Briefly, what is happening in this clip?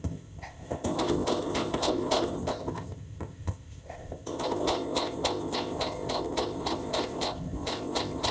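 Electric sewing machine stitching a seam through layered fabric.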